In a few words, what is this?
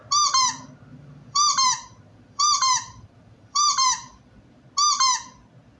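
squeaky toy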